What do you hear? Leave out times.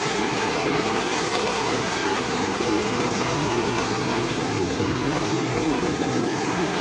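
A pack of dirt modified race cars' V8 engines running together on the track, a steady loud drone whose pitch wavers up and down as the cars circle.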